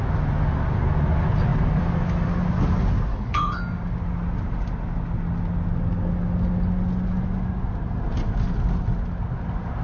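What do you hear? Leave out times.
Car interior road noise while driving in traffic: a continuous low rumble of tyres and engine with a steady low drone, swelling now and then.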